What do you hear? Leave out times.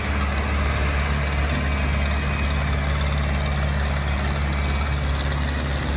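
1955 Minneapolis Moline GB tractor's propane-fuelled engine running steadily under heavy load through a pull, with a low drone.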